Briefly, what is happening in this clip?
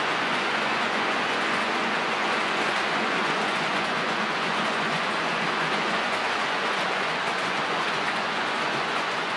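HO scale model Auto-Train's auto-carrier cars rolling past on the track: a steady, even rolling noise of the wheels on the rails.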